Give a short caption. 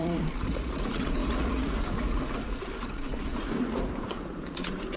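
Cross-country mountain bike rolling along a dirt singletrack.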